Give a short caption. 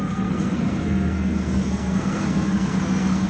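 Tatra T3 tram running, heard from inside the passenger car: a steady low hum of motors and wheels on the rails with faint rising and falling whines.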